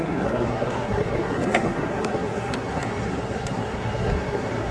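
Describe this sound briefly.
Detroit Diesel Series 60 inline-six diesel idling steadily, heard up close at the open engine bay, with a steady hum over a low rumble.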